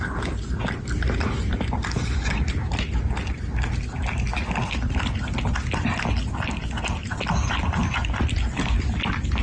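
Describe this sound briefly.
Pomeranian puppies licking ice cream from a paper cup: faint wet lapping and smacking clicks that go on steadily.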